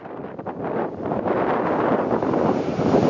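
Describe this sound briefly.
Heavy sea surf breaking and surging against a rocky shore, with wind buffeting the microphone.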